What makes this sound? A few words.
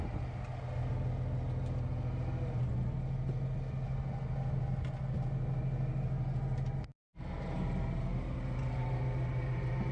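boat engine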